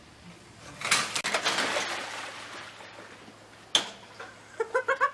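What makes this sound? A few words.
splash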